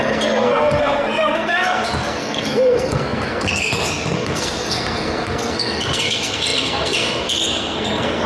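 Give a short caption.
A basketball game on a hardwood gym court: balls bouncing and short sharp knocks of play, under indistinct voices of players and onlookers calling out, echoing in the large hall.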